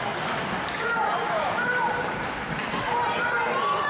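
Ice hockey rink sound during play: spectators' voices and calls over a steady hiss of skates scraping on the ice.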